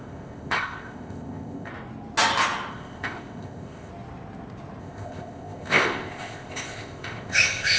Rummelsburg, Berlin, Germany - Taking down scaffolding from building
A beautiful spring day in Lichtenberg. Builders remove some scaffolding that was on a building to enable it to be painted. Recorded with Zoom h4 and wind-protection.